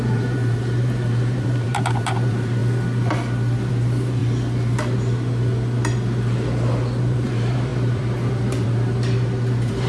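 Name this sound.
cutlery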